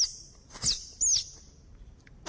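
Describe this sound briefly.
Plantain squirrel (bajing kelapa) calls from a hunting lure recording, a mix of mating and fighting calls: a quick, irregular run of about nine sharp, high chirps, each falling steeply in pitch.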